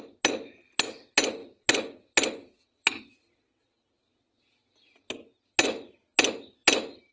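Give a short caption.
A hammer knocks repeatedly on a rusty claw-hammer head braced against an axe head, metal on metal, in three runs of quick, even blows.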